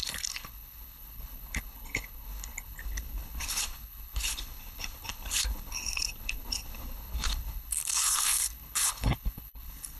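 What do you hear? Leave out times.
Close-miked handling sounds of lipstick repair: a thin metal tool scraping and squishing soft lipstick out of its tube, in short irregular strokes.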